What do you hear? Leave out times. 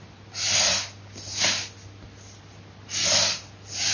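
A person breathing softly near the microphone: about seven faint breaths, mostly in in-and-out pairs.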